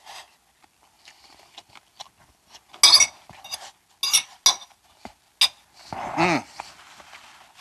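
Metal fork clinking and scraping on a dinner plate while eating, a few sharp separate clinks, the loudest about two and a half seconds in. A short voice-like sound comes about six seconds in.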